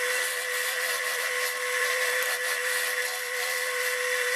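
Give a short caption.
JET JWL-1443 wood lathe running, with a hand-held turning tool cutting the spinning silverberry wood: a steady motor hum under the hiss and scrape of the cut.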